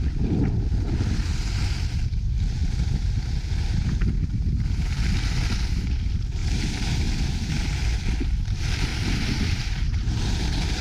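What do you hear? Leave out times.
Wind buffeting a GoPro Hero 5 Black's microphone at skiing speed, a heavy rumble.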